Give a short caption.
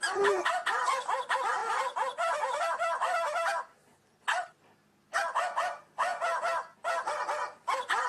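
A special phone ringtone playing in a series of short bursts.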